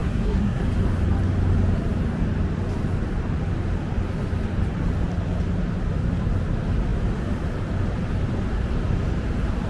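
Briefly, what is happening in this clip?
City street traffic noise: a steady, low rumble of passing vehicles.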